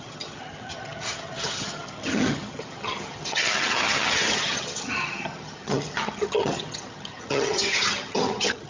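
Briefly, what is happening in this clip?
Water splashing and dripping as edible larvae are rinsed by hand and drained in a plastic colander.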